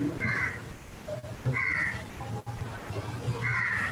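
A bird calling faintly, three short calls about a second and a half apart, over near silence.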